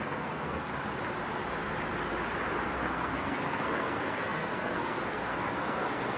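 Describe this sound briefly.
Heavy HCT log truck with its log trailers running and driving by.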